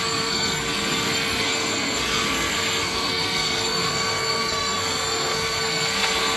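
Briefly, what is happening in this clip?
Shark CH701 Cyclone Pet cordless handheld vacuum running steadily: a motor whine of several steady tones over the rush of suction.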